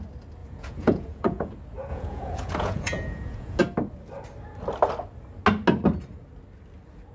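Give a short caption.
Scattered knocks and clanks of steel parts being handled on a car's front frame.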